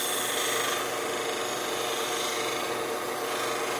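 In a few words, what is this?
wood lathe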